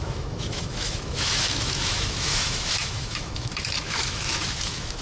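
Dry fallen leaves crackling and crunching under a kneeling person's knees and hands as they shift and handle a drain cable, with a few sharp clicks in the middle.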